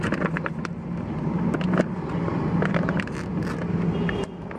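Foil-lined plastic coffee bean bag crinkling and crackling as it is pulled open by hand, in many small irregular clicks. A steady low hum runs underneath.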